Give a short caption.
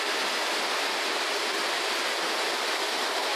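Giessbach waterfall plunging, heard at close range beside its falling curtain: a loud, steady rush of water with no let-up.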